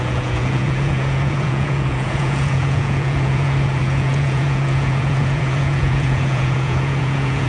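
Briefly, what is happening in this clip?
A small launch's outboard motor running steadily under way, with water and wind hiss.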